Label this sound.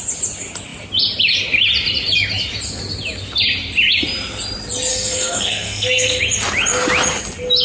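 bird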